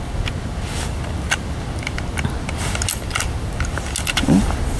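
A few light, sharp clicks spread over several seconds, the loudest about three seconds in, from a youth .22 Crickett single-shot bolt-action rifle being handled and loaded.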